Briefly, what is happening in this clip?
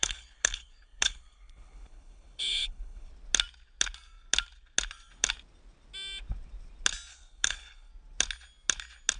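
Tippmann Arms M4-22 semi-automatic .22 LR rifle firing dozens of sharp shots in quick strings, several hits on steel plates answered by a short metallic ring.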